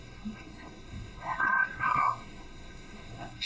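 Two short high-pitched cries in quick succession about one and a half seconds in, the second bending in pitch, over quiet room tone; a single sharp click near the end.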